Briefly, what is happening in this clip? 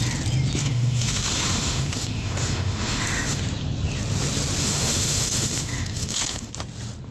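Dry sand-cement lumps crushed and crumbled by hand, with gritty crackling and dust and grit pattering down onto a dry dirt floor and a wire grate.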